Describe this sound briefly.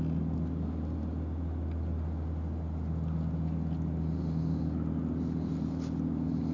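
A steady, low droning hum of an engine running without change.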